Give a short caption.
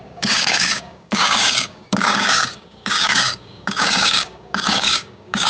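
Thick freezer frost being scraped, one scraping stroke after another.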